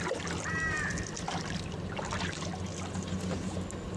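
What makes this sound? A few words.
birds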